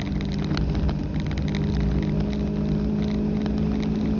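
Car engine under full load at near-steady high revs, heard from inside the cabin, with wind and road noise at about 90 to 100 mph and a few faint cabin ticks.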